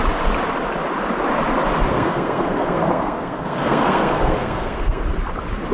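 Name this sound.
ocean waves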